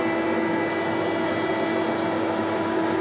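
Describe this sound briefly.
Hoover Commercial Dual Purpose C1417 upright vacuum cleaner running steadily just after being switched on, its motor and fan giving a steady pitched whine over a rushing hiss. The owner suspects the cooling fan is clogged with debris.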